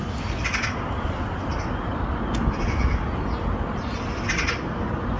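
Steady low outdoor rumble, with two short bird calls, one about half a second in and another about four and a half seconds in.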